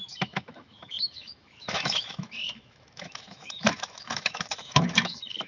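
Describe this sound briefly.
Woven bamboo fish trap rattling and knocking against wooden boat planks as it is handled and tipped.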